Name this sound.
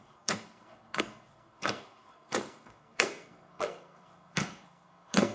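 slime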